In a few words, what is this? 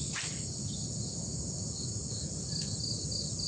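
insects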